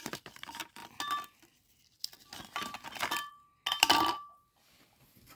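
Candy cane Christmas ornaments clinking against each other and other hard, glassy items as they are handled and set down, in three bursts of clinks with brief ringing tones; the loudest comes about four seconds in.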